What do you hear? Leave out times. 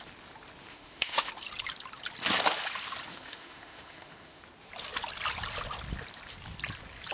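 Water splashing and sloshing in a small inflatable paddling pool as a toddler moves his arms in it, in irregular bursts with quieter trickling between.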